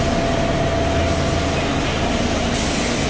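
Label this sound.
hydraulic pump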